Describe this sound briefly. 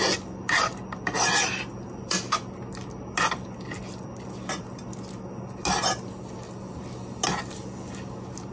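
A metal spoon stirs and scrapes a thick filling around a nonstick pot. There are irregular scraping strokes and sharp taps of the spoon on the pot, over a steady low hum.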